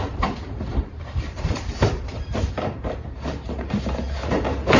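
Two sharp knocks, one at the start and a louder one near the end, with lighter clicks and rattles between them: the plastic front bumper cover of a Lexus GX470 being worked loose from its clips and pulled off.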